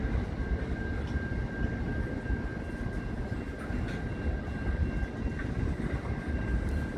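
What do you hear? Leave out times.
Container freight train's wagons rolling steadily past, a continuous rumble of steel wheels on the rails with a thin steady high squeal running through it and a few sharp clicks.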